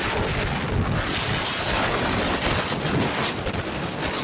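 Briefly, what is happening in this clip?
Strong, gusty wind buffeting the phone's microphone.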